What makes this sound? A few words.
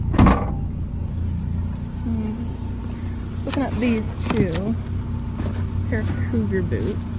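car hatch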